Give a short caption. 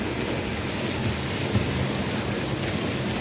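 Märklin H0 model train running on the layout: the BR 23 steam locomotive model's electric motor hums and its wheels and the wagons roll on the metal track. The sound is steady, with a steady hiss.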